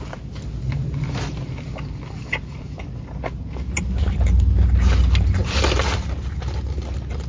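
A person biting into and chewing a breaded chicken sandwich on a pretzel bun, with short crunches and crackles. A louder low rumble of the phone being handled comes about three and a half to five and a half seconds in.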